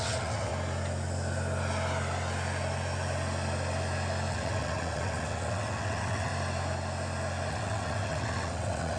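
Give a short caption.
Hand-held propane torch burning steadily against the steel neck of a semi-truck intercooler, a continuous hiss over a low steady hum.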